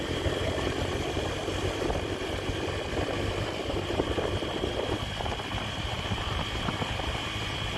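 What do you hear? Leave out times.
Honda Tiger's single-cylinder four-stroke engine running steadily under way as the motorcycle is ridden along the road.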